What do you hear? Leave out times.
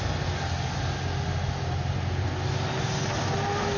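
Liebherr 964 hydraulic excavator running steadily.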